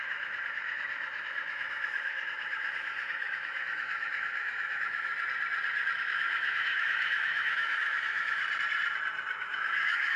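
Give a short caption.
Sound of a GE U25C diesel locomotive's engine running steadily, played by an HO-scale model's TCS WOWsound decoder through its small onboard speaker as the model hauls its train.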